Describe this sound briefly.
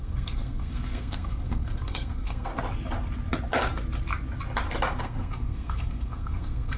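A Jindo dog chewing a piece of chicken breast jerky: soft, irregular crunches and mouth clicks.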